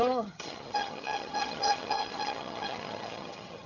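A rapid, evenly spaced series of about seven or eight short honks, roughly three a second, fading away near the end.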